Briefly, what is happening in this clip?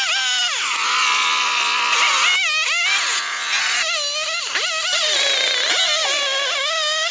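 Two-stroke petrol chainsaw cutting through walnut branches and logs. The engine revs up and drops back again and again as it is throttled into each cut, with short spells of steadier lower running between cuts.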